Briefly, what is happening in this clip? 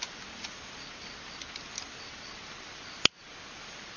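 Steady rushing of a mountain stream, with an insect chirping in a fast, even pulse.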